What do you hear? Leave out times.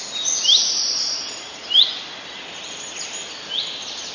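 Birds chirping: a short rising chirp repeated over and over, over busy higher twittering.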